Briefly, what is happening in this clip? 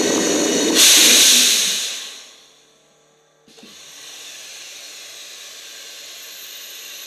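A 5000 N liquid-oxygen/ethanol rocket engine firing steadily on a static test stand.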